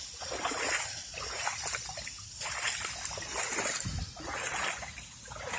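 Footsteps wading through shallow floodwater, a splash with each step about once a second.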